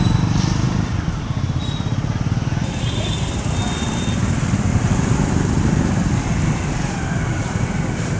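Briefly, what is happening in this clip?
Steady low rumble of road traffic, with motorcycle engines running nearby.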